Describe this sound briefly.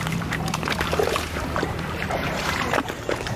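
Feet wading through a shallow, rocky stream: water sloshing and splashing with each uneven step, over the running water of the stream.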